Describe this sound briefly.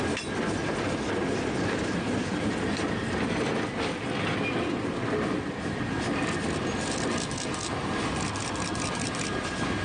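Passenger excursion train cars rolling past close by, their wheels clattering over the rail joints in a steady run of clicks. A thin, steady squeal of wheels on the rail runs through the later part.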